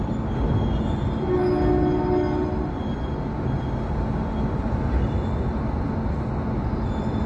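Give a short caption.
A standing electric locomotive with its pantograph raised, giving a steady loud drone with a constant hum.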